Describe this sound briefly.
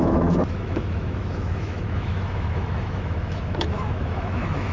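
Chevrolet pickup truck's engine running as it tows a bass boat on its trailer, a steady low rumble heard from the boat.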